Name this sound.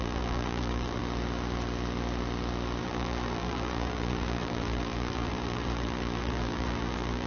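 electric locomotive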